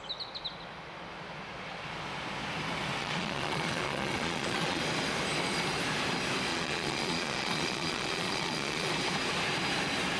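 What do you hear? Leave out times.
A train passing through a station at speed.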